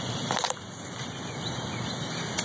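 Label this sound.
ambient noise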